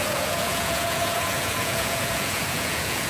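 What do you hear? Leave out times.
Fountain jets spraying and falling back onto the lake: a steady rushing, rain-like hiss.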